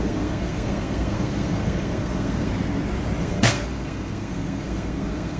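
Steady low hum of commercial kitchen equipment, with one sharp clack a little under three and a half seconds in.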